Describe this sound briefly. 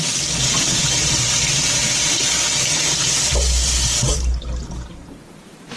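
Kitchen tap running into a metal sink as a whole raw chicken is rinsed under it.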